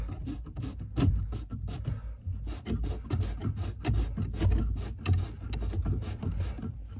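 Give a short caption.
Hands threading a thumb screw into a plastic mount bracket: irregular small clicks, scrapes and rubbing of screw and plastic being handled.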